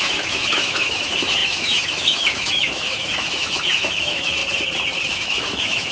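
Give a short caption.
A large flock of young chicks peeping continuously, many short high chirps overlapping.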